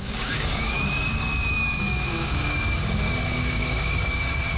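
Cordless drill spinning up quickly to a high whine and then running at steady speed, drilling into the trailer's metal frame.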